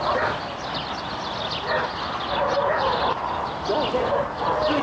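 A Pembroke Welsh Corgi giving a series of short, excited yips and whines. A sharp click comes just at the start, and faint high chirps run underneath.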